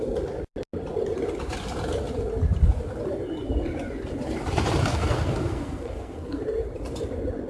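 A large flock of feral rock pigeons cooing together steadily, with a rush of flapping wings about four and a half seconds in as some birds take off. The sound drops out for a moment about half a second in.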